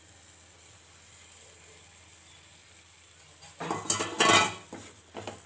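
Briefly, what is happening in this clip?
Jaggery syrup in a hot pan of grated coconut fried in ghee, faintly sizzling.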